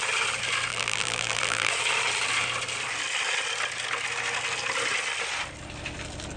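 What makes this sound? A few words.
cement mixer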